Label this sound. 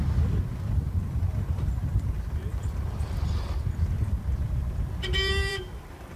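vehicle horn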